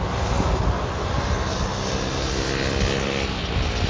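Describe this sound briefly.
Airbus A350-1000's Rolls-Royce Trent XWB-97 turbofans at taxi power: a steady jet rumble and hiss.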